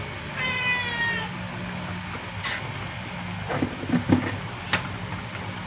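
A domestic cat meows once, about half a second in. The call lasts about a second and falls slightly at the end. Later come a few light clicks and knocks.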